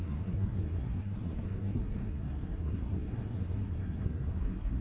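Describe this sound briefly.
Steady low rumble of an airliner's cabin noise in flight, the engines and rushing air heard from inside the cabin.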